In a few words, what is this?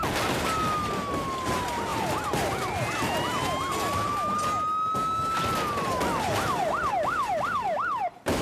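police siren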